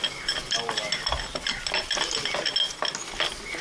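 Irregular light metal clinks and clicks as an external spring compressor's hooks and threaded rod are fitted and adjusted onto a strut's coil spring.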